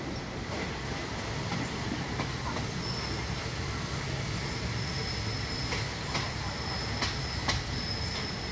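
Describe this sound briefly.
Passenger train's steel wheels clattering on the rails under a steady running rumble, heard from an open carriage window.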